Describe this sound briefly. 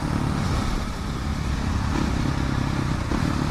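Single-cylinder engine of a KTM 690 SMC R supermoto with an FMF 4.1 slip-on exhaust running steadily at highway speed, mixed with wind noise.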